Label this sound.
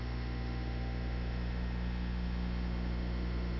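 mains hum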